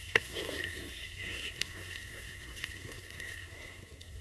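Masala with crushed ginger and garlic sizzling faintly in oil in a kadhai, with a sharp click of a spoon on the pan early on and light ticks of stirring.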